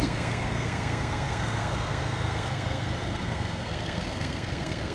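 Motorcycle engine running steadily at cruising speed, a continuous low hum under the rush of surrounding road traffic.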